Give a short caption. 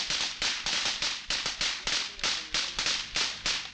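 Several Kalashnikov-pattern rifles firing at once.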